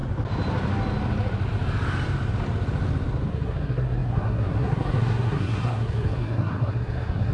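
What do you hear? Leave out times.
Motorbike engine running steadily while being ridden, a low even rumble.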